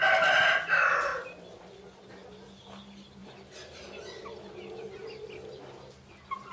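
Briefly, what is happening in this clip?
Chickens clucking and calling softly.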